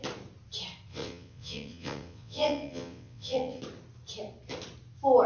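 A woman's voice in short, evenly spaced syllables about once a second, with light taps of footsteps on a wooden floor between them.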